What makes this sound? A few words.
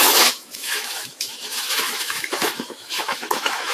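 velcro strap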